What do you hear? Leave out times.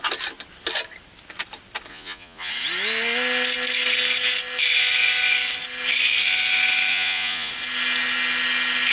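A few handling knocks.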